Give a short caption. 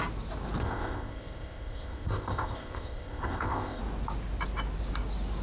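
Metal parts of a disassembled Iskra hand-held circular saw being handled on a wooden workbench.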